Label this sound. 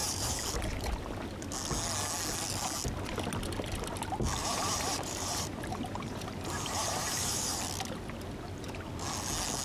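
water lapping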